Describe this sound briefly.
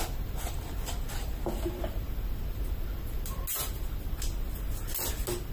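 Scissors and a roll of floral tape being handled on a table: a few clicks and knocks.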